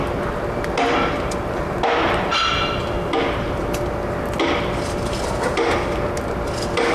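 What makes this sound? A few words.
metal clank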